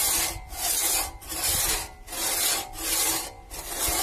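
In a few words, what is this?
crosscut saw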